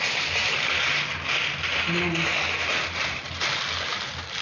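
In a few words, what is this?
aluminium foil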